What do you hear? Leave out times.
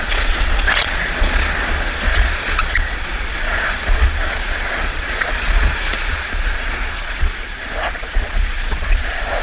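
Seawater rushing and splashing around a surfboard riding through broken whitewater, over a constant low rumble of water and wind buffeting an action camera's microphone. It ends in a burst of splashing as the rider falls off the board.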